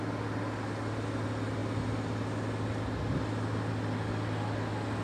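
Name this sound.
locomotive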